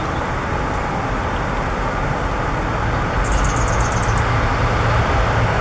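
Steady low background rumble, a little louder from about halfway through, with a quick run of high, thin chirps lasting about a second a little past the middle.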